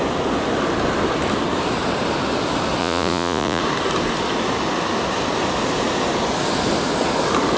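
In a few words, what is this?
ocean surf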